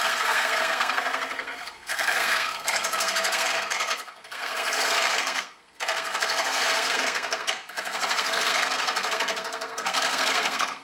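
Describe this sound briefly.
Lathe turning tool cutting a spinning resin-and-wood hybrid orb.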